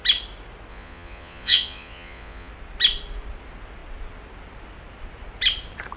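A bird giving four short, sharp calls, spaced one to two and a half seconds apart, over a steady faint high-pitched tone.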